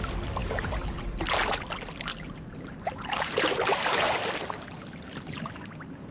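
Large Wels catfish thrashing at the surface beside the boat, throwing up water in a few loud splashing bursts, the biggest about one and a half and three and a half seconds in.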